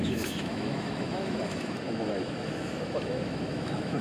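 Road noise inside a moving car, a steady rumble and hiss, with a couple of sharp clicks right at the start.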